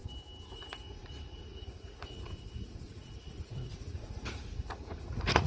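Faber-Castell colored pencil scratching back and forth on paper as a circle is shaded in, with a thump near the end.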